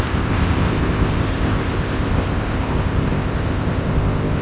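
Steady wind rumble on the microphone over the continuous wash of ocean surf breaking on the beach.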